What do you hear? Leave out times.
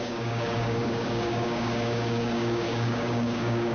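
High-pressure spray lance blasting a bare steel car body shell.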